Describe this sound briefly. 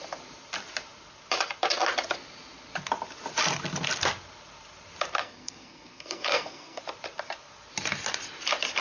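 AA batteries being pressed into the plastic battery compartment of a radio-control transmitter: a run of irregular sharp clicks and clacks, several in quick pairs, as the cells seat against the contacts and knock on the case.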